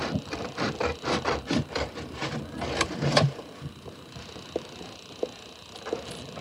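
A sheet of paper being handled and folded: a quick run of crisp rustles and crackles for about four seconds, then only a few scattered light taps.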